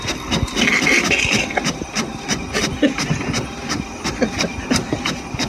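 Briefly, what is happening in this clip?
HP Officejet 4500 inkjet all-in-one printer printing a colour page: a run of motor whirring and repeated mechanical clicks as the page feeds out.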